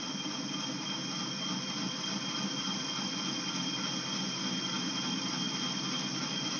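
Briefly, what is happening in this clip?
A run of sharp metal clicks and knocks as a weightlifting weight plate is fitted onto an arbor in a metal lathe.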